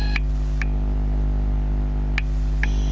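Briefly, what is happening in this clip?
TGX12 NiMH/NiCd battery charger heard through contact microphones while charging AA cells: a steady low electrical hum.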